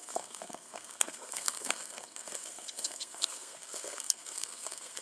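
Hoofbeats of a trotting Percheron–Mustang cross filly on dry, grassy ground: irregular soft thuds and clicks.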